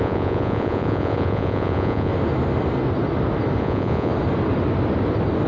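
Steady outdoor background roar, even and unbroken, with no distinct events.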